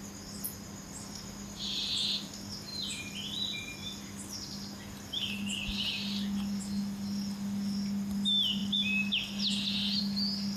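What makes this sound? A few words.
outdoor ambience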